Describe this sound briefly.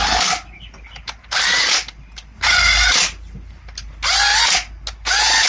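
Cordless drill-driver running bolts into a CVT transmission's front cover in many short trigger bursts, each a motor whine that rises and falls in pitch.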